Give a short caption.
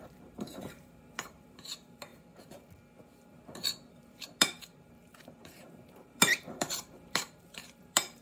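Metal fork stirring a thick ricotta and shredded-cheese mixture in a porcelain bowl, clinking and scraping against the bowl. The sharp clinks come in irregular clusters with short pauses between them.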